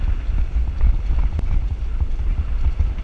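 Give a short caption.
Mountain bike riding fast down a dirt trail, heard from a GoPro on the rider: a steady low rumble of wind on the microphone and tyres over dirt, with the bike rattling over the ground.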